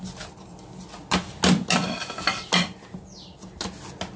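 Hands kneading stiff maida dough in a ceramic plate, with a handful of sharp knocks against the plate from about one and a half seconds in, one with a short ring.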